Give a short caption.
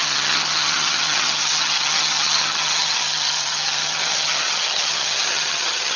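John Deere farm tractor's diesel engine under heavy load dragging a pulling sled, held at one steady pitch.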